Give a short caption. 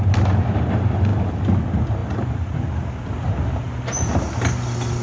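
Rear-loader recycling truck's diesel engine running, with knocks and clatter as a recycling cart is lifted, tipped into the hopper and banged down by the cart tipper.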